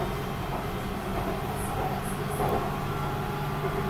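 BTS Skytrain car in motion, heard from inside the carriage: a steady rolling rumble with a low, even hum.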